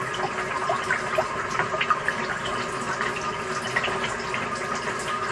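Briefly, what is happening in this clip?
Water sloshing and splashing inside a front-loading washing machine drum as it turns, heard from inside the drum.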